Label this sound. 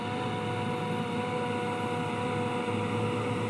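bulldozer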